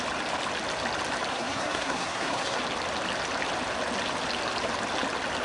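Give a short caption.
Small shallow forest creek flowing steadily over rocks, a faint, even rush of water.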